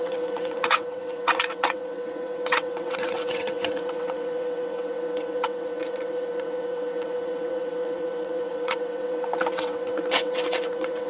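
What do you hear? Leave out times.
A steady machine hum holding one tone.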